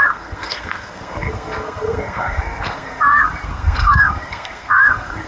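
A crow cawing faintly: four short caws, the last three about a second apart.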